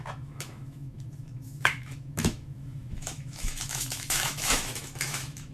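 A Topps Chrome Match Attax trading-card pack is opened by hand. A few sharp clicks come about two seconds in, then the wrapper crinkles steadily for a couple of seconds as it is torn and the cards are slid out.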